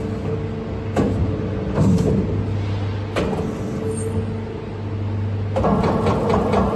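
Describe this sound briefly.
Dahlih MCV-1350 vertical machining center's arm-type automatic tool changer cycling over a steady machine hum, with a series of clunks and knocks as the arm swings and swaps tools.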